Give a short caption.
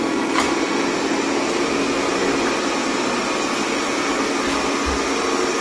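Xiaomi Mi Robot Vacuum-Mop Essential running: a steady whir from its suction fan and brushes, with a few light clicks.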